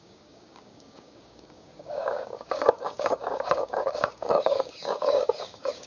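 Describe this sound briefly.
Ginger being ground on a sil-nora, a grooved stone slab worked with a stone roller.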